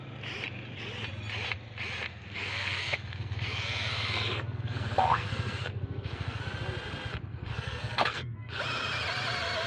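Power drill boring a tapping hole through a saddle clamp into a plastic water pipe, run in repeated short bursts with its speed rising and falling.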